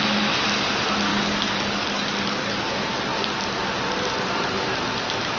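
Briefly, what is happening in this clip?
Heavy rain falling on a paved sidewalk and street: a steady hiss with occasional sharper drop hits.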